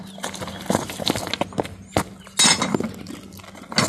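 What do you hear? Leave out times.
Rounded stones clacking against each other as they are picked up, dropped and stepped on in a bed of pebbles: scattered sharp knocks at irregular intervals.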